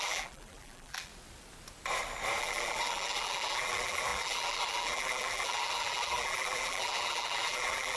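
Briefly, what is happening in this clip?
A valve in a VW 2-litre air-cooled cylinder head is being ground against its hard sintered seat with lapping paste, driven by a drill.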